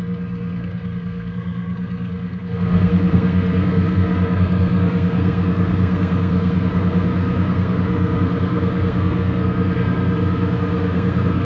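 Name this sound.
boat engine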